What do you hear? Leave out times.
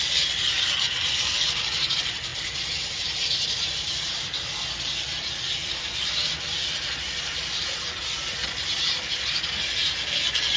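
Gem model diesel switcher running around a track loop: its small electric motor and gears whirr, with wheels clattering on the rails.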